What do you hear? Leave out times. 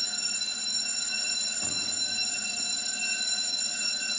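A loud, steady warning alarm with a low mechanical hum beneath it, sounding as a heavy steel hatch in a concrete pad swings open.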